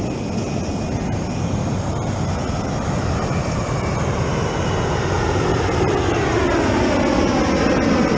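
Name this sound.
airplane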